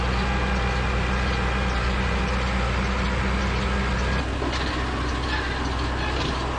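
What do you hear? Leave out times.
Ford 6640 tractor's diesel engine running steadily under load as it pulls a Welger round baler through hay, with the baler's machinery working.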